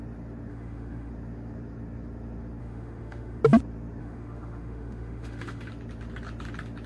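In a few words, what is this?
clicks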